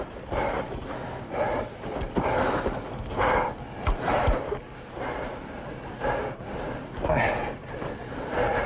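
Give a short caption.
A crowd of men shouting and calling out around a fistfight, with sharp punch and blow impacts landing at irregular intervals.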